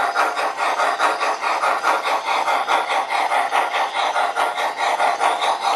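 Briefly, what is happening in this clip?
MTH O-gauge Climax model steam locomotive running steadily with its onboard sound system giving a rapid, even steam chuff, mixed with its wheels rolling on the three-rail track.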